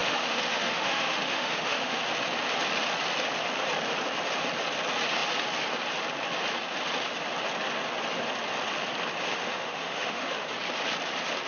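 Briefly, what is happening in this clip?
Heavy rain hitting a moving car's windshield and body, heard from inside the car, with steady wet-road tyre noise.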